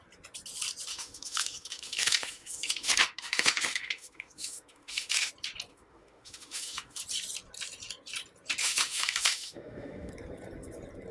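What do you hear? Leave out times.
Protective wrap rustling and crinkling in irregular bursts as it is peeled off a new iPad by hand.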